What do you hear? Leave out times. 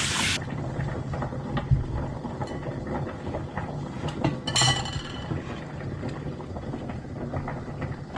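Stovetop cooking in a frying pan: a steady low rushing noise as pancake batter sets, with a few light clinks of utensils or dishes.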